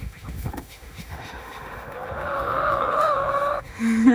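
Backyard hens calling while they peck at scattered feed: one long, slightly wavering call lasting a couple of seconds, then a short call near the end.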